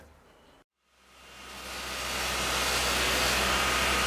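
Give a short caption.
Wood lathe running, with a steady rubbing hiss from something held against the spinning resin-and-banksia-pod blank over a low motor hum.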